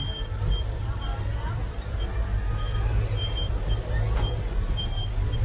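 Woodstock Gliders ride car travelling along its track with a steady low rumble. Short high-pitched squeaks come and go irregularly over it.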